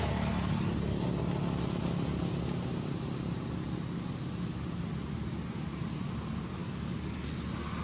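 A steady low engine drone, running evenly throughout.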